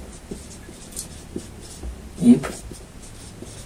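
Felt-tip marker scratching faintly on a whiteboard as words are written.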